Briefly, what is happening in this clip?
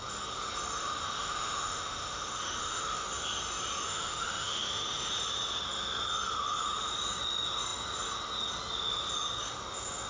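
Woodpecker ultrasonic scaler running against teeth to remove heavy tartar: a steady high whine over a hiss.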